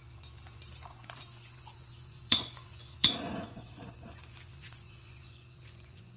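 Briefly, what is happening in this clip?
Metal clinks and knocks of a pan and utensils on a homemade wood-burning stove.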